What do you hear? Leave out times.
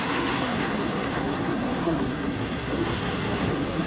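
Florida East Coast Railway intermodal freight cars, double-stack container well cars and trailer flatcars, rolling past close by: a steady, loud rumble of steel wheels on the rails. Faint high wheel squeal comes through at times.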